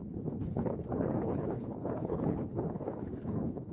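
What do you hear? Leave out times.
Wind buffeting an exposed camera microphone: a steady rushing noise that swells and eases, with many small knocks and crunches through it.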